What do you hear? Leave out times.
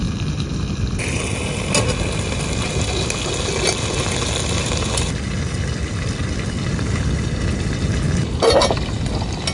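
Pork belly sizzling inside a covered cast-iron pot, over a steady low rumble.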